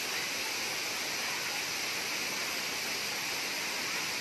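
Thirparappu waterfall: water pouring over a broad rock ledge into a shallow pool, a steady, even rush of falling water.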